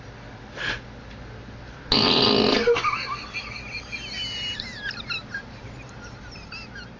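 A man belching loudly once, about two seconds in, for under a second. Faint high chirps and falling warbles follow.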